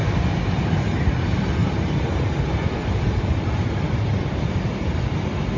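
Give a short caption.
Freight train of empty flat wagons rolling past at a steady speed: a continuous low rumble of steel wheels on the rails.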